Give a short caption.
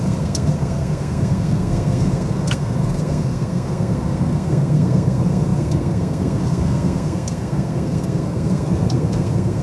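Steady low drone of a car heard from inside the cabin while driving on a paved road, engine and tyre noise together, with a few faint clicks now and then.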